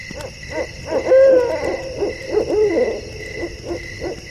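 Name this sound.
owl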